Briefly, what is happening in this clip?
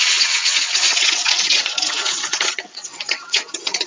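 Fish-roe fritter batter frying in hot oil in a kadai.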